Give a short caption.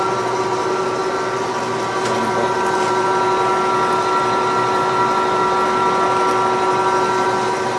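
Vertical milling machine running at low spindle speed, its power down-feed driving a large 7/8-inch drill bit through two stacked 3/8-inch boiler plates: a steady machine hum of several even tones over a constant cutting noise.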